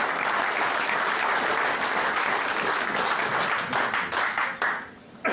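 Audience applauding, thinning to a few scattered claps and dying away about four and a half seconds in.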